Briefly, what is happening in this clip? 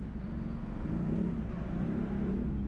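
Steady city street traffic noise, a constant low rumble of passing vehicles.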